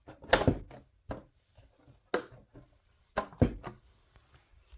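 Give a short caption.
Cardboard RC-truck box being handled.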